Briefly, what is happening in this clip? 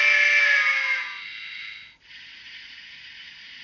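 DCC sound decoder in a Bachmann On30 Climax model steam locomotive playing a steady steam hiss through its small onboard speaker.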